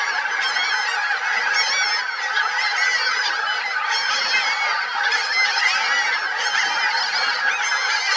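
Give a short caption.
A large flock of birds calling all at once, a dense chorus of many overlapping harsh, honking calls.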